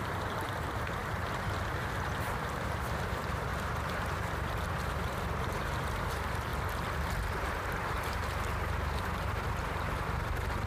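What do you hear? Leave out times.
Steady rush of water flowing at a beaver dam.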